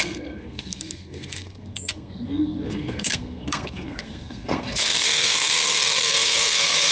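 Ratchet clicking and metal tools clinking against the engine, then, about four and a half seconds in, a power ratchet runs steadily with a constant whine and hiss as it backs out a bolt around the water pump and thermostat housing.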